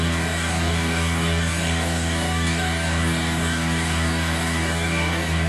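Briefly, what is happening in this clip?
Kubota BX sub-compact tractor's three-cylinder diesel engine running steadily while the tractor pushes snow with its front loader, with a faint whine gliding up and down now and then.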